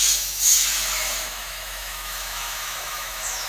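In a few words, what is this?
electric drill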